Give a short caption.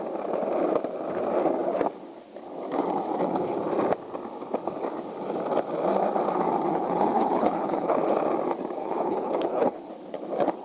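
Skateboard wheels rolling over rough concrete, a continuous gritty rumble broken by a few brief dips and sharp knocks.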